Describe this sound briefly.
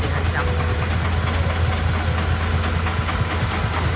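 Diesel engines of a Komatsu PC200 excavator and idling three-wheeled công nông trucks running steadily.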